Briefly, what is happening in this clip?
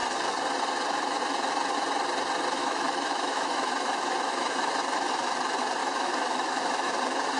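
Small Pence Bull Pup steam engine, a steam shovel swing engine, running steadily at speed with an even mechanical clatter.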